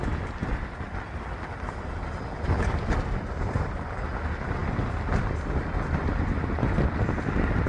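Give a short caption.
A motor vehicle's engine running steadily while driving, heard from on board, with wind buffeting the microphone in gusts.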